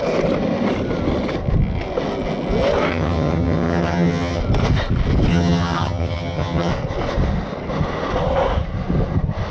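Wind buffeting the microphone on a moving Apollo RFN electric dirt bike, with a pitched whine that rises and falls several times.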